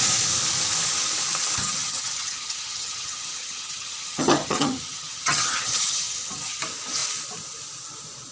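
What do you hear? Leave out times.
Hot oil with a tempering of dried red chilli, ginger and panch phoron sizzles loudly in a wok as cooked mung dal is poured in, the hiss slowly dying down.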